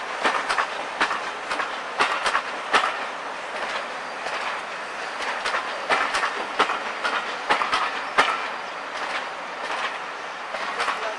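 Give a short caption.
Steam-hauled passenger train running past, its carriage wheels clicking over rail joints in irregular clusters over the steady noise of the moving train.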